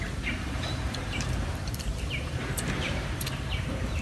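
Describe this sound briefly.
Small birds chirping now and then in short, falling calls over a low steady outdoor background, with a few faint clicks.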